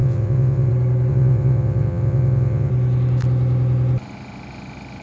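1988 Crown Coach school bus's diesel engine idling, heard close at the tailpipe: a loud, steady low drone that drops suddenly to a much quieter level about four seconds in.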